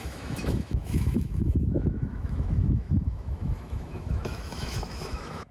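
Wind buffeting the microphone: a loud, gusting low rumble, with a few light clicks from plastic seed trays being handled.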